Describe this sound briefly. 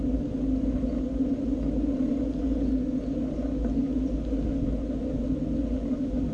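Steady wind and road rumble picked up by a GoPro Session camera riding along on a bicycle, with a constant low hum and no breaks.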